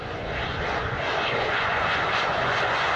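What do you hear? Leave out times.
Air Tractor AT-802 single-engine turboprop (Pratt & Whitney PT6A) on its landing approach.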